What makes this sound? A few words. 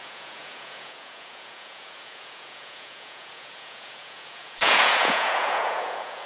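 rifle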